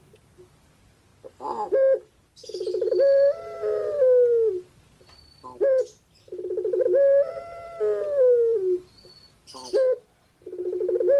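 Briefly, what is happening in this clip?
Female ringneck dove (puter pelung) cooing in a rhythmic pattern.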